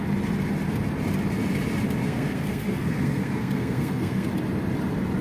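Steady low rumble of a car driving along a city street, heard from inside the cabin: engine and tyre noise.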